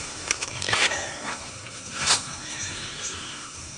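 A quiet background with a few faint rustles and soft clicks, the clearest a single click a little after two seconds in.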